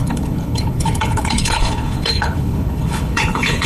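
Steel clutch parts being handled: a clutch release fork and release bearing clinking and knocking against a pressure plate, a series of sharp metal clinks, some ringing briefly.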